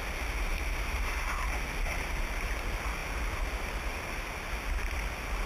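Wind buffeting the camera microphone as a steady low rumble, with a few faint clicks.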